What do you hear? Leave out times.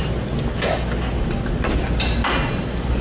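Scattered short clicks and clinks of metal chopsticks and dishes being handled on a table, about seven separate taps.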